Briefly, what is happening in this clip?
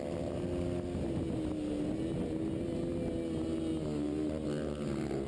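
Yamaha TT-R125 dirt bike's single-cylinder four-stroke engine, heard close up, revving up and dropping back again and again as it is ridden hard through the corners and straights of a dirt track.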